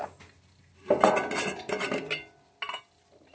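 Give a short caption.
Hard objects clinking and clattering as tools and small reel parts are handled on a work tray.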